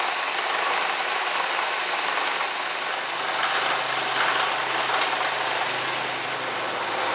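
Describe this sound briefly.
Kearney & Trecker 2H horizontal milling machine running under power, its arbor-mounted cutter taking a cut in metal: a steady, even mechanical running noise.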